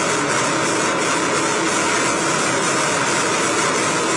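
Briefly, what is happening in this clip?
An engine running steadily, an even hum that does not change.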